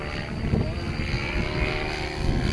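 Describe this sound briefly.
Radio-controlled Whiplash 90E model helicopter flying at a distance: its rotor and motor whine slides up and down in pitch as it manoeuvres. Heavy wind rumble on the microphone runs underneath.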